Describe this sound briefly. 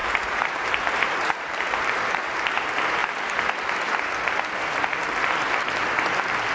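A large audience applauding: dense, continuous clapping that never breaks off.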